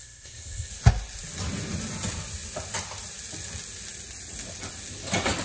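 Chopped onion sautéing in olive oil in a nonstick frying pan: a steady sizzle with scattered small crackles. One sharp knock about half a second in.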